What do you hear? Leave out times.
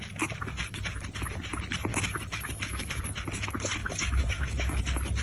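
Ginger kitten suckling from a milk bottle's teat: a faint run of quick, irregular wet clicks and smacks.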